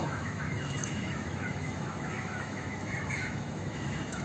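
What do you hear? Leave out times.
Busy background din of a shop or street, with many short high chirps and a few sharp knocks.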